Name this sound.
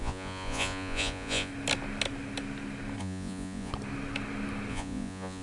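clicks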